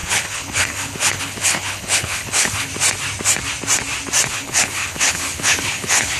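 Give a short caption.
Handheld balloon pump inflating a yellow latex balloon in quick, even strokes.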